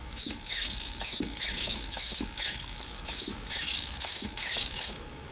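Small servos in a radio-controlled Cessna 182 model plane whirring in a dozen or so short bursts over about five seconds as the transmitter sticks move the wing control surfaces back and forth.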